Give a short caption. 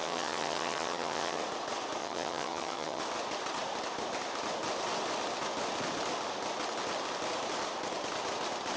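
A long string of firecrackers, a Judas belt, going off in loud, rapid, continuous crackling.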